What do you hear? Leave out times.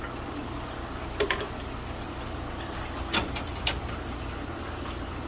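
Aquarium water bubbling and splashing over a steady low hum, with scattered short splashes and knocks as a fish net is dipped into the tanks and glass lids are handled.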